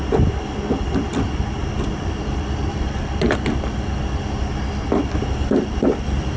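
Scattered hailstones striking a vehicle's body: irregular sharp knocks, the loudest a few in the second half, over a steady low rumble.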